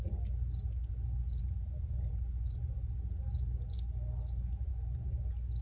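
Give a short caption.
Crickets chirping.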